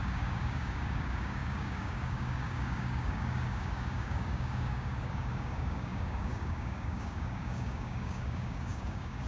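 Steady outdoor city noise: a low rumble of road traffic with wind on the microphone, and no single event standing out.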